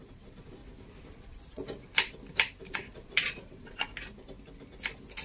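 Kitchen knife slicing shallots on a plastic cutting board. From about one and a half seconds in, the blade strikes the board in irregular sharp taps, a few a second.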